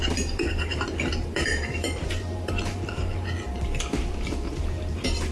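Forks and spoons clinking against plates and bowls during a meal: a few light, separate clinks over a steady low hum.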